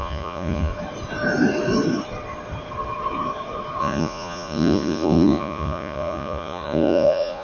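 Tuttio Soleil 01 electric dirt bike's motor giving a steady whine while running near its top speed of about 35 mph, with wind buffeting the microphone in uneven gusts.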